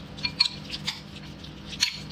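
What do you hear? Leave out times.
A spoon clinking and scraping against a glass bowl as chunks of raw chicken are tossed with spices.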